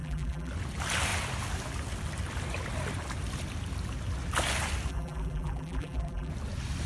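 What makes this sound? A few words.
lake waves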